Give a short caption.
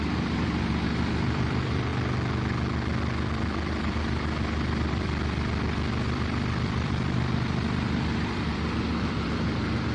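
Shale shaker running, its electric vibrator motors and vibrating screen deck making a loud, steady mechanical hum as drilling mud passes over the screens.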